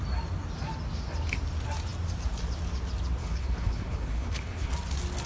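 Steady low rumble of wind on the microphone, with faint bird chirps. A few light clicks from steel bypass pruning shears come about three and a half and four and a half seconds in.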